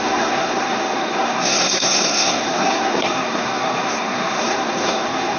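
A plastic batter mixer and dispenser being pulled apart by hand, with a brief hiss about one and a half seconds in as its parts separate. A couple of light plastic clicks follow.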